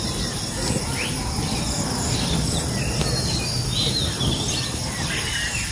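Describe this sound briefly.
Rural ambience.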